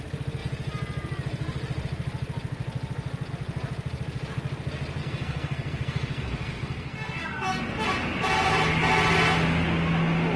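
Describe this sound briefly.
Tour bus diesel engine running close by as the bus pulls past, with a fast even rumble.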